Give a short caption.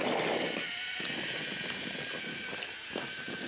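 Wooden toy train engine and cars rolling along wooden track, wheels rumbling with scattered clicks and knocks.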